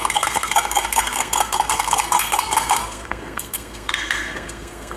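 A spoon stirring taco seasoning into water in a glass measuring cup, a quick run of clinks against the glass that stops about three seconds in.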